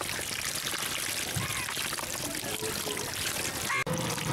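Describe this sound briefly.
Water pouring steadily through a cut in a mud bank into a woven basket trap packed with small puti fish.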